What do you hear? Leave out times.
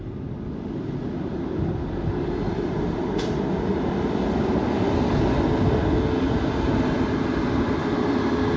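Kenworth fire tender's diesel engine pulling hard as the truck moves off and passes close by.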